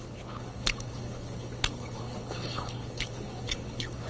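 A person chewing and biting into crisp-fried salt-roasted pork ribs, with a few sharp clicks, the loudest about one and two seconds in, over a steady low hum.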